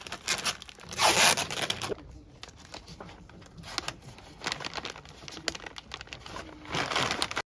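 Packing tape ripped off a roll and plastic sacks crinkling as a bag is taped shut, in irregular rustling bursts with the longest, loudest rip about a second in. The sound cuts off suddenly near the end.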